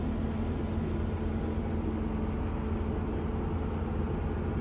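Steady low hum of a ship's running machinery, even and unchanging throughout.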